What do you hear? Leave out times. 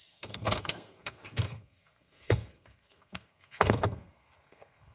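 Third-row fold-flat seat of a Citroën C4 Grand Picasso being folded down into the boot floor: a quick run of clunks and rattles from the seat's hinges and latches, a click.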